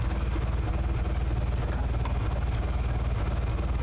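Ford 2600 tractor's three-cylinder gas engine idling steadily with an even, regular pulse. It is running with its faulty neutral safety switch bypassed.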